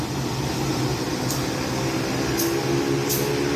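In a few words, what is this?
locomotive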